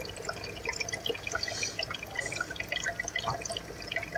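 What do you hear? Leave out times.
Aquarium water trickling and bubbling: a steady, dense patter of small drips and splashes.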